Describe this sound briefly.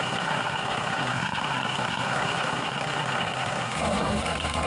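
An engine running steadily at idle, an even tone throughout.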